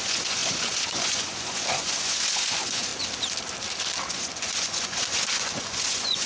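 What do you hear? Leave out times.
Dry brambles and brush crackling and twigs snapping as hunting dogs push through the cover.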